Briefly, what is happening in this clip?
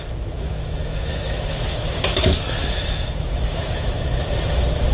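A few faint clicks of a metal thrust washer being handled while it is coated with grease.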